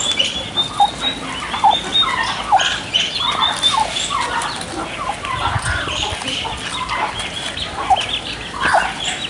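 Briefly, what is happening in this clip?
A brood of domestic turkey poults peeping continuously in many short, high calls that bend in pitch, with scattered lower calls from the hen among them.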